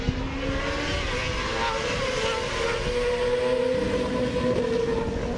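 Racing motorcycle engines running hard around the circuit, several engine notes at once that rise and fall in pitch as the bikes accelerate and change gear.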